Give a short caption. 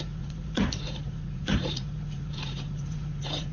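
Hand-held manual can opener cranking around the rim of a small tin can of tomato paste: irregular sharp clicks and clacks, a few at a time.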